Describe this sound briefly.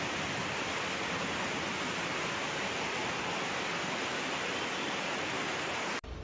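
Floodwater rushing, a loud, even hiss.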